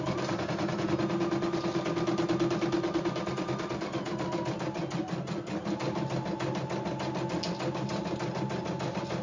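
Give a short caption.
CNY E900 computerized embroidery machine stitching at its set speed of 650: a fast, steady needle clatter over a motor hum.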